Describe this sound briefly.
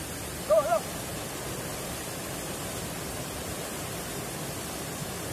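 Fast whitewater stream rushing over boulders, a steady, even roar of water.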